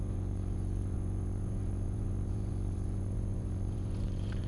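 Small wood lathe running slowly at a steady speed, giving a constant motor hum while the bottle stopper turns on it.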